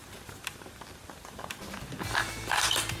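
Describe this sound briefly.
A small cardboard box being opened by hand.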